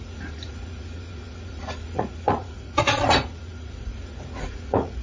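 Scattered, irregular knocks and clatters of a kitchen knife and vegetables being handled and set down on a wooden cutting board, the loudest cluster about two and a half seconds in.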